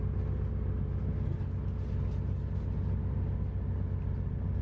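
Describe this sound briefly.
Loud, steady rumble and drone inside the carriage of a CrossCountry diesel passenger train, with faint rattles.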